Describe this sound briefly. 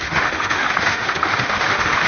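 Excavator bucket crushing down through a Quonset hut's corrugated metal roof: a dense crunching and crackling of buckling sheet metal and breaking framing, full of small snaps. It starts with a short burst.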